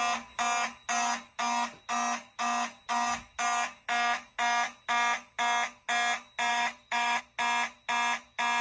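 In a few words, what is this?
fire alarm horn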